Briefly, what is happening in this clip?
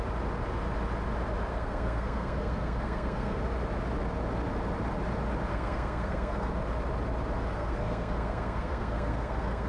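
Motor vehicle driving steadily, a continuous low engine and road rumble.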